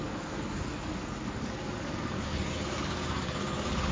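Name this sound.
noodle machine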